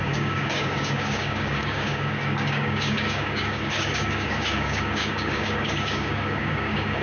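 Kittens' paws and claws tapping and scuffling on a tile floor as they tussle, irregular light clicks with a few louder taps about halfway through, over a steady low hum.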